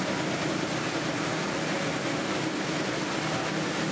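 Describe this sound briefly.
Ginger washing and peeling machine running: the steady hum of its drive with water spraying and splashing over the turning screw auger.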